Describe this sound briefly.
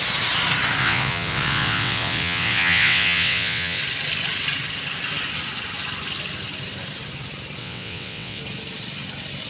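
A motor vehicle passing.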